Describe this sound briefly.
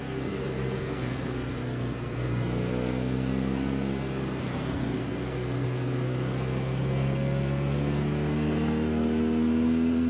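Motorcycle engine accelerating, its pitch climbing.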